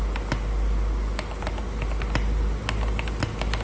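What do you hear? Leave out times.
Continuous fast typing on a Tester68 mechanical keyboard fitted with lubed, retooled Cherry MX Black linear switches and XDA-profile keycaps: a dense, unbroken run of keystroke clacks. A steady low hum sits underneath.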